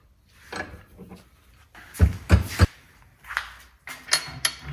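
Knocks and clunks of the steel stove door with its glass panel being handled and fitted, with three heavy knocks a little past the middle. A faint steady hum comes in near the end under lighter clicks.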